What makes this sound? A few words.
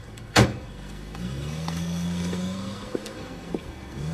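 car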